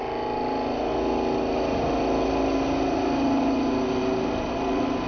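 Wood lathe running while a skew chisel takes a planing cut along the spinning spindle: a steady hum with the hiss of the cut, growing louder about half a second in and easing off near the end.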